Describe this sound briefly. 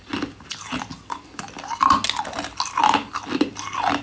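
Hard clear ice being bitten and chewed: dense, rapid crunching and cracking, with a few louder bites.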